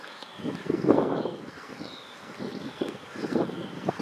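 A bird calls over and over with a thin, falling whistle note, several times a second or so apart. Footsteps on wet tarmac and gusts of wind on the microphone come through as rougher thuds, loudest about a second in.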